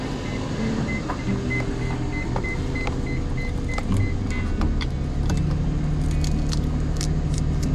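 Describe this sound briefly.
Sounds inside a small van's cabin: a steady low hum.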